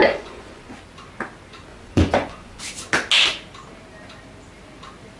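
A black plastic plant pot set down on the floor with a thump, then soil-covered hands clapped and brushed together a few times to knock the potting soil off, the last clap the loudest.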